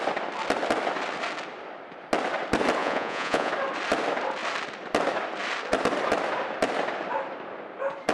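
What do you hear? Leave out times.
Fireworks display: aerial shells bursting.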